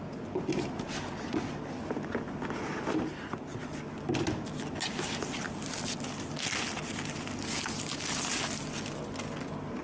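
Handling noises: scattered clicks and knocks of a plastic wall charger and a cardboard box being handled, then plastic film crinkling about six and a half seconds in as a tablet in its protective wrapping is lifted out.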